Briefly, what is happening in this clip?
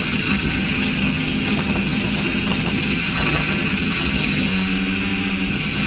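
Quadcopter's electric motors and propellers buzzing steadily, recorded close up from the craft itself, with a thin high whine above the buzz. The pitch wavers slightly as the craft manoeuvres low over the road.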